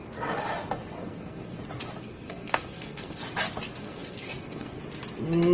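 Metal slotted spatula scraping over a foil-lined baking sheet and a plate while roasted vegetables are served, with a brief rustle under a second in and a few light clicks. Near the end a person hums an appreciative 'mmm'.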